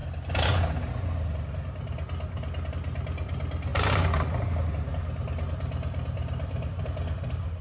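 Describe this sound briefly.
A 2022 Harley-Davidson Heritage Classic's Milwaukee-Eight 114 V-twin idling, pretty loud, through seasoned TAB Performance exhaust with Zombie baffles.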